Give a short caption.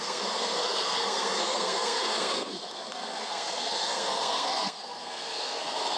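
Dassault Falcon 8X business jet's three turbofan engines running loud as it rolls along the runway after landing.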